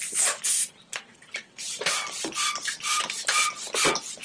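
Latex twisting balloons being squeezed and rubbed by hand: a rapid run of short rubbery scrapes, about three a second. From about two seconds in, most of them carry a steady squeak.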